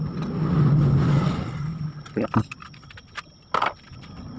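Motor vehicle engine hum that swells and fades over the first two seconds. Then a few sharp metallic clinks, the loudest about four seconds in, as the timing chain and chain guide of a Suzuki K14B engine are handled and lifted off the sprockets.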